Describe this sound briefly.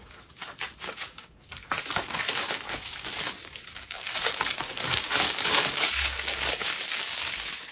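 Plastic shrink-wrap being torn open and peeled off a Blu-ray case.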